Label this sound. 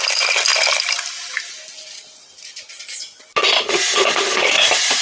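pressure cooker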